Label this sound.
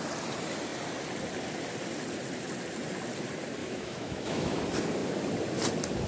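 river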